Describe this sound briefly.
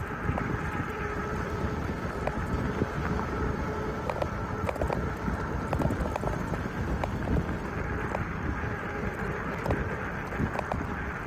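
Jasion e-bike rolling along a gravel road: tyres crunching over the gravel with many small clicks and knocks, under a faint steady whine from the electric motor that rises slowly in pitch.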